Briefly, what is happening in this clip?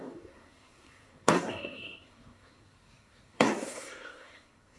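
Firecrackers going off.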